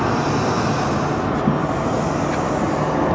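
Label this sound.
engine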